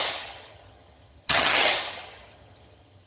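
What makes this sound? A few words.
gunshot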